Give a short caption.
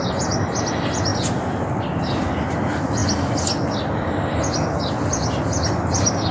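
Small birds chirping in short, repeated high notes, over a steady low background rush.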